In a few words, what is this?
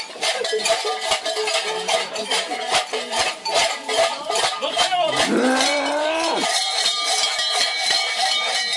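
cowbell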